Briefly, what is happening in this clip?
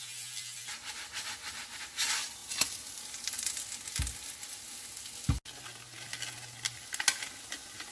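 Shredded-potato pancake sizzling in oil in a nonstick frying pan, with scattered light taps and clicks.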